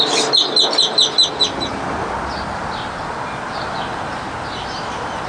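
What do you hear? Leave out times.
Birds chirping and trilling outdoors.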